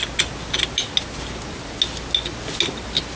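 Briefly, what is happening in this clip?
Small, sharp metal clicks as the steel side plate is pressed onto a Korth Sport revolver's frame and lockwork.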